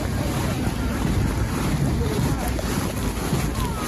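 Wind buffeting the microphone as a steady rushing noise while walking outdoors, with faint voices in the background.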